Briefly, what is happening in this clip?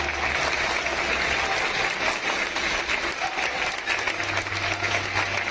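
Stadium crowd of football supporters applauding steadily, many hands clapping at once.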